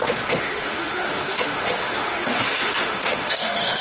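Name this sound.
metal bracket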